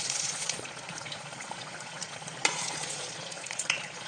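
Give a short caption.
Batter-coated stuffed green chillies (chilli bhajjis) deep-frying in hot oil.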